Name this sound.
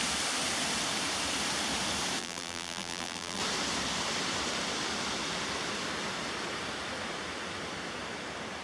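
river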